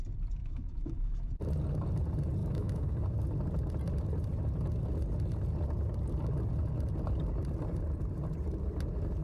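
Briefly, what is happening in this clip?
1996 Ford F-150 pickup heard from inside the cab while driving slowly, a steady low engine drone.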